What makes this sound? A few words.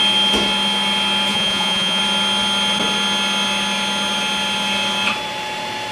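stepper motor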